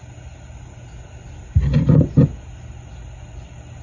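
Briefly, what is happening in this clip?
Pliers and small tools knocking and tapping against a powder-paint jar and a wooden workbench while jig heads are dipped in paint powder.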